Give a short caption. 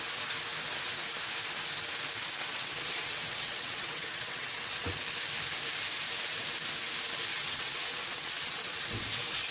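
Slices of eggplant sizzling on a hot ridged grill pan.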